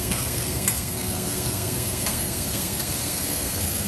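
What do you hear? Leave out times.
Food sizzling on a teppanyaki steel griddle while a metal spatula and fork scrape and tap against the plate.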